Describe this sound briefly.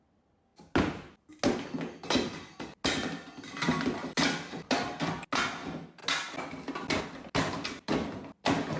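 Plastic packaging crinkling and rustling, with thunks, as snack bags and packs are handled and dropped onto a shelf.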